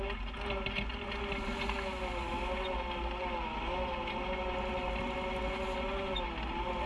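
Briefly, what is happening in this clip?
Side-by-side UTV's engine and drivetrain running at steady trail speed, heard from on board, its pitch wavering gently up and down as the throttle eases and picks up over the muddy ruts.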